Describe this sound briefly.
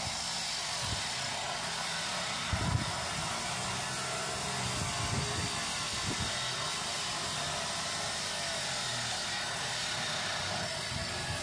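Handheld electric power tool cutting through the metal body of a Land Rover Discovery as the roof is cut off: a loud, steady, high-pitched hiss that runs without a break.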